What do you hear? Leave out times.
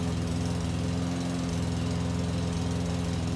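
Walk-behind gasoline lawn mower engine running steadily at a constant speed, an even hum with no change.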